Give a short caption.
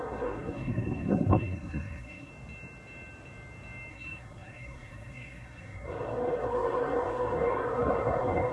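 Diesel locomotive's multi-note air horn blowing a grade-crossing signal as the train approaches: five blasts, the fourth short and the last held on. A low locomotive engine rumble runs underneath.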